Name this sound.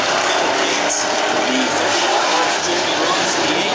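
race car engine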